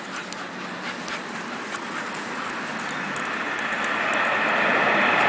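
A rushing noise that grows steadily louder, as of a vehicle approaching.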